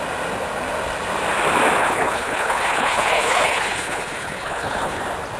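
Gentle surf washing onto a sandy beach, the wash swelling twice.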